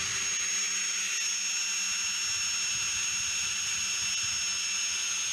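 Cordless drill running at a steady speed with an even whine, drilling out a rivet in the metal end cap of a broom handle; it starts up at the very beginning.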